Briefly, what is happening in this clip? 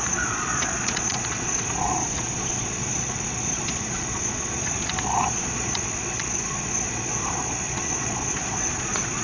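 Steady high-pitched drone of a summer insect chorus in woodland, with a few scattered bird calls in the background.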